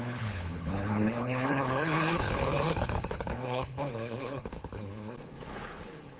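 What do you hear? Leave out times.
Rally car engines revving hard on a dirt stage.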